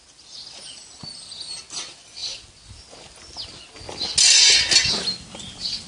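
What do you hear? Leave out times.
Small birds chirping repeatedly in the background, with faint knocks and clinks of work.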